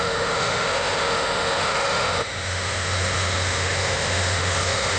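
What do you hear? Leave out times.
Handheld battery-powered sprayer gun running, its electric pump motor humming steadily under the hiss of the spray mist.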